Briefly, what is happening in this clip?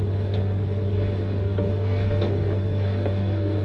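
Steady low electrical hum with background hiss from a talk recording, between the speaker's words, with a few faint scattered clicks.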